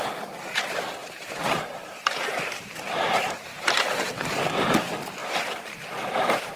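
Cross-country skate skis and poles on groomed snow: a rhythmic series of swishing, scraping strokes, roughly one every half-second to a second.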